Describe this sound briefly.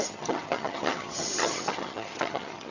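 HST (InterCity 125) train rolling slowly over points and rail joints.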